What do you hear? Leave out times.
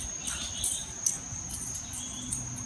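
Steady high-pitched insect drone over a low hum, with a few faint short chirps and scattered light clicks and rustles.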